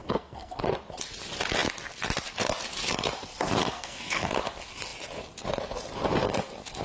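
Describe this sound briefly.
A person biting into and chewing soft, packed frost: a dense run of crisp crunches and crackles, with the frost crumpling as it is squeezed and broken in the hands.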